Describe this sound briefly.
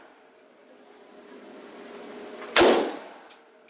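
AK-47 rifle firing three single shots.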